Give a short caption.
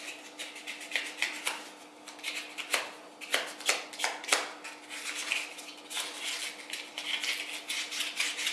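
Hands working a stiff kydex sheath: repeated plastic scrapes, rubs and small clicks at an uneven pace.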